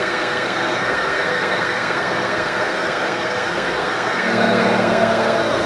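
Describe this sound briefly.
Bridgeport vertical milling machine running with a steady motor and spindle whir.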